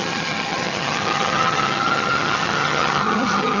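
Busy city street traffic on wet pavement, a steady hiss of tyres and engines, with a distant siren wailing in one slow rise and fall.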